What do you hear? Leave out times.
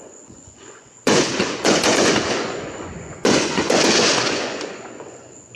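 Aerial fireworks going off: a run of sharp bangs, some in quick clusters, each trailing off in crackle and rumble.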